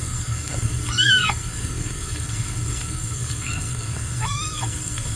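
Two-week-old kitten mewing three times, short high cries that rise and fall in pitch: one about a second in and two close together near the end, the middle one faint.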